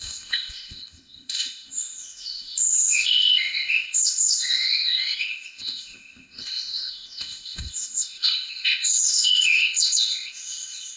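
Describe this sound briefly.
Brown-chested jungle flycatcher singing: a long run of short, varied, high-pitched chirping phrases that come in bursts with brief pauses between them.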